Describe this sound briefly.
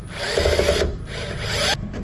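Cordless drill/driver running in short bursts.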